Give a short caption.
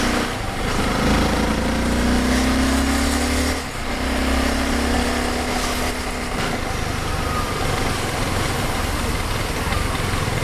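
Honda CBR250R's single-cylinder engine through its stock exhaust, heard from the rider's seat while riding.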